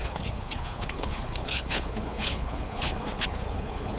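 Footsteps crunching on icy snow, about a dozen short irregular crunches, over a low steady rumble.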